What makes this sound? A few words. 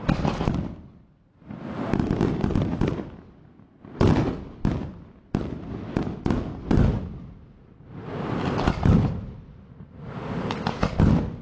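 fireworks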